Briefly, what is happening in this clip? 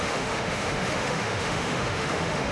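BM-21 Grad multiple rocket launchers firing a salvo: launches follow each other so fast that they merge into one loud, continuous rushing noise with no gaps.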